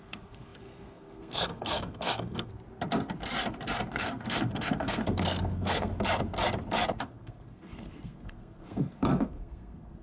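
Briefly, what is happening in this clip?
A hand ratchet wrench clicking in quick, even strokes.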